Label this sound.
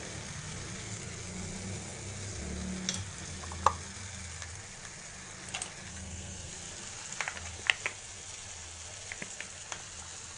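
white sauce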